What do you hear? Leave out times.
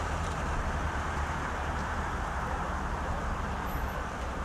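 Steady car engine and road traffic noise.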